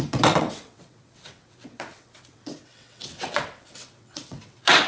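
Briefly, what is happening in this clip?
Claw hammer knocking a scrap-laminate tapping block against the edge of a laminate plank to drive its joint closed.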